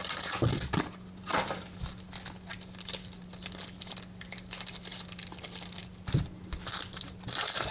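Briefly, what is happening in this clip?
A 2019 Topps Tier One baseball card box and its pack wrapper being torn open by hand.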